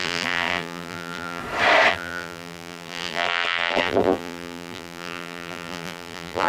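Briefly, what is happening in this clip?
Coloring book pages being turned by hand: a few paper swishes and rustles.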